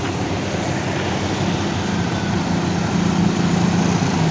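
Slow traffic in a jam: bus and motorcycle engines running, a steady low engine hum over road noise that grows gradually louder.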